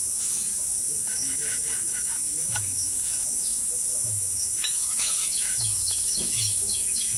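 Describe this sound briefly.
Kitchen knife cutting the crusts off a slice of white bread on a wooden chopping board: soft cutting strokes.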